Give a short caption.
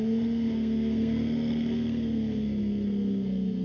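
Prostock pulling tractor's diesel engine under full load on the sled. The engine speed climbs, holds.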